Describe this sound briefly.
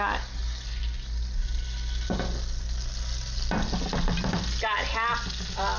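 Half bacon grease, half butter sizzling in a hot frying pan: a steady frying hiss, with a few sharp clicks of utensils or cookware.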